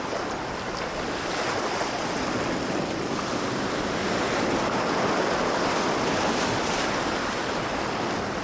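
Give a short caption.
Ocean waves breaking on a shore.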